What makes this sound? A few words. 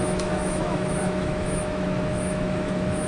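insect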